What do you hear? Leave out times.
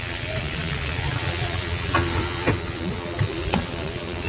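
Sliced onions and whole spices frying in hot oil in a large aluminium biryani pot.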